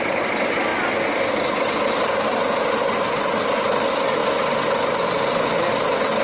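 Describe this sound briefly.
Steady heavy rain falling together with the idling of a coach bus's rear-mounted diesel engine, an even unbroken noise.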